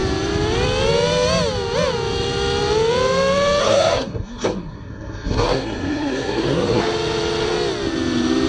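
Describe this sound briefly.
FPV quadcopter's four T-Motor F80 1900kv brushless motors spinning DAL Cyclone 7056 tri-blade props.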